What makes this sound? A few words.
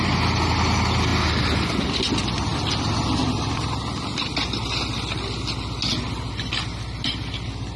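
truck engine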